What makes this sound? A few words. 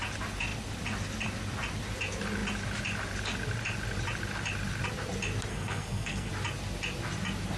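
ticking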